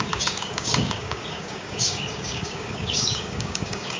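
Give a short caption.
A kitchen knife blade knocking and scraping against a live crab's shell on a hard tiled surface.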